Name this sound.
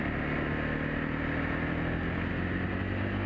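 ATV engine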